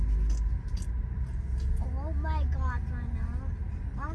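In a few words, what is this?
car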